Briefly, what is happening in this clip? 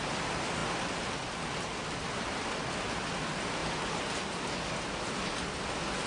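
Rain mixed with small hail falling steadily on the ground and pavers, an even, unbroken wash of noise.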